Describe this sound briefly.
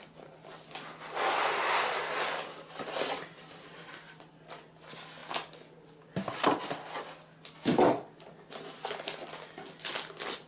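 Cardboard and plastic packaging being handled: irregular rustling and crinkling with a few sharp knocks.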